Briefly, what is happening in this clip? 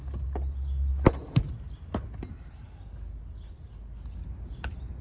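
Axe splitting firewood on a chopping block.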